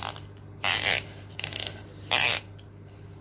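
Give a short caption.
Stuck plastic cap of a brow-glue tube being twisted and forced open by hand.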